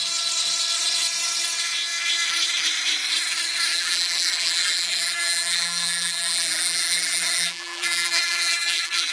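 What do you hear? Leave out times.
Handheld rotary tool with a cone-shaped grinding bit whining at high speed as it grinds rust off a pickaxe's iron.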